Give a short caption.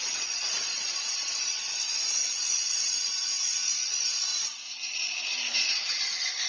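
Variable-speed angle grinder with a diamond wheel grinding a chamfer along the edge of a wet granite countertop, a steady high whine with gritty stone-grinding noise.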